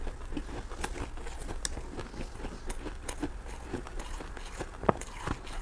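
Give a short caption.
Mouthful of crushed ice being chewed close to a clip-on microphone: a steady run of small crackling crunches.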